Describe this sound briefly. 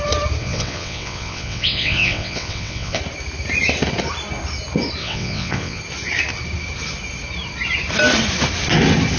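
Courtship display of a pheasant in an aviary.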